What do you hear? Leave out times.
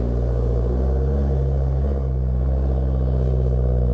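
Fiat 500 Abarth's turbocharged 1.4-litre four-cylinder, fitted with a catless downpipe and a twin-muffler cat-back exhaust, heard from inside the cabin.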